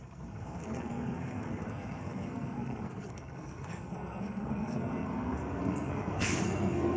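Volgabus-5270 city bus heard from inside the cabin as it pulls away and accelerates: the engine note climbs, eases off, then climbs again, growing louder overall. A brief hiss about six and a half seconds in.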